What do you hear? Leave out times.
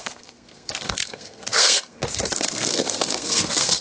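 Foil-wrapped 2012 Topps Chrome trading-card packs and their cardboard boxes being handled: irregular crinkling of the pack wrappers, with scrapes and light taps of cardboard as the box is opened and the packs are set down.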